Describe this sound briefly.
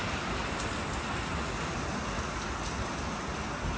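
Heavy storm rain and gusting wind: a steady rushing hiss.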